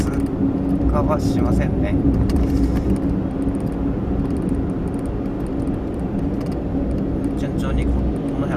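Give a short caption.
Road noise inside a moving car's cabin: steady engine and tyre drone with a constant low hum.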